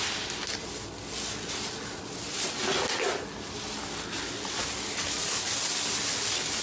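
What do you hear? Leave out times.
Plastic grocery bags and packaging rustling and crinkling as groceries are handled and unpacked.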